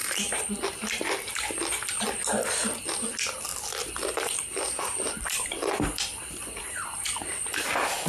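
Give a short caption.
Close-miked eating of boiled beef on the bone: chewing, with irregular sharp bites and crunches.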